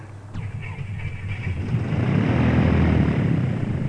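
A Beechcraft Musketeer's single piston engine starting. After a short click, the engine catches and a low rumble builds from about two seconds in as the propeller spins up.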